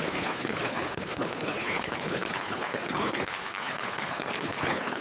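Many fireworks and firecrackers going off at once all around: a dense, unbroken crackle of overlapping pops and bangs.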